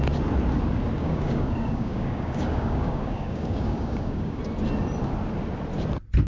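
Steady rumbling wind noise on a head-mounted action camera's microphone while walking outdoors. About six seconds in it cuts off, followed by a sharp thump and a few light knocks in a quiet room.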